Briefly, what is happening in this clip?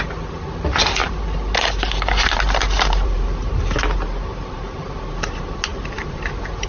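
Small plastic pots of glitter being handled.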